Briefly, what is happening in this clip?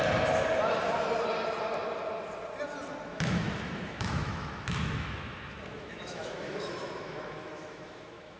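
Basketball bouncing on a wooden court, with players' voices calling out and echoing in a large sports hall.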